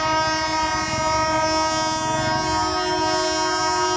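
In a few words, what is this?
train horn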